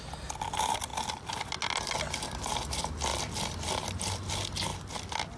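Irregular crinkling and crackling clicks, a quick uneven run that stops about five seconds in.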